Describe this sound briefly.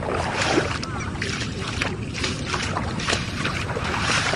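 Water splashing and sloshing in rain-flooded paddy fields, a steady run of irregular splashes, with people's voices faint in the background.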